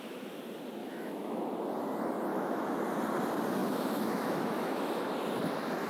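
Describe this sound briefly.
Surf washing onto a sandy beach.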